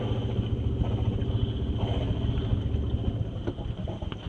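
Sailboat's inboard engine running steadily at low speed, a low hum that eases off about three and a half seconds in, with a few light knocks near the end.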